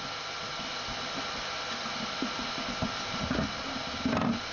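Steady whirring hum of a Flashforge Creator Pro 3D printer. Over it, a plastic filament spool clatters and rubs as it is slid off its spool holder, loudest near the end.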